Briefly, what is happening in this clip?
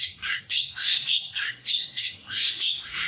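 Javan myna (jalak kebo) chattering in rapid bursts of varied squawks and whistled notes, broken by short pauses.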